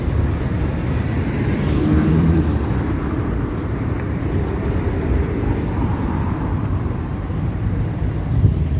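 City street traffic: cars driving past close by through a roundabout, a steady rumble of engines and tyres, with one car passing loudest about one and a half to two and a half seconds in.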